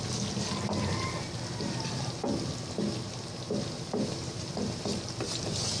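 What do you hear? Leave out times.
Wooden spatula stirring a cream sauce in a nonstick pan, making light, irregular taps and scrapes against the pan over a faint sizzle of the sauce cooking.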